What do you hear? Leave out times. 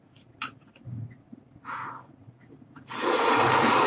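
Eating sounds over a bowl of instant noodles: a few light clicks of wooden chopsticks and a wooden ladle against the bowl.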